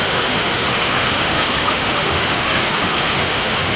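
Steady rain, an even hiss with nothing else standing out.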